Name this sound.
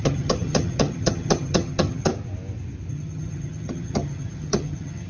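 metal tapping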